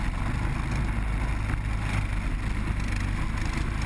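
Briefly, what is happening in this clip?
Briggs & Stratton four-stroke kart engines running at racing speed, heard from onboard a kart in a close pack, mixed with a steady rushing noise.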